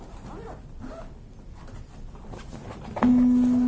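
Zipper of a padded guitar gig bag being pulled open, with faint scraping and rustling. About three seconds in, a loud steady low tone begins suddenly and cuts off abruptly less than a second later.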